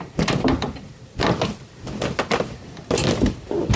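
Irregular knocks, clicks and clatters in small clusters about a second apart, loudest near the end.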